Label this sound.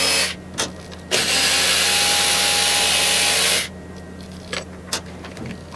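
power screwdriver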